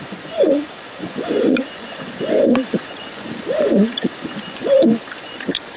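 Another freediver equalizing his ears underwater: a run of short, pitched noises that bend up and down, about one a second, with a few faint clicks among them.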